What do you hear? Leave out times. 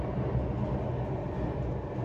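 Singapore MRT train running through a tunnel, heard from inside the carriage.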